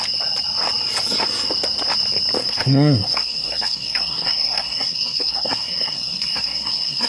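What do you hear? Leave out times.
Crickets chirring steadily, with scattered clicks and scrapes of wooden spoons on a large round griddle pan while two people eat.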